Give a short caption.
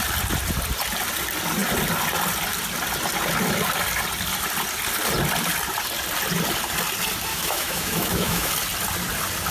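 Water trickling and running steadily in a pool.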